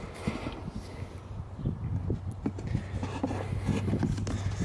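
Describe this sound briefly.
Cardboard box being cut open with small shears and its flaps pulled back: scattered snips, scrapes and rustles of cardboard, over a steady low rumble of wind buffeting the microphone.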